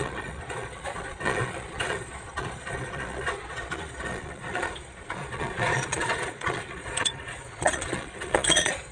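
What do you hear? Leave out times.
Irregular metallic clinks and clicks of hand tools and bolts as the timing-cover bolts on an excavator's diesel engine are fitted and tightened with a ratchet wrench, over a steady low hum.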